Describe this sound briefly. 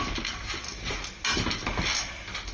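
Glass pan lid clattering against a metal pan: several sharp knocks and clinks.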